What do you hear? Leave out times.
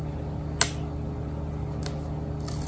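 Paper pull-tab tear strips being ripped off a sealed iPad box: two long tearing stretches, each ending in a sharp snap, with another sharp click between them, over a steady low hum.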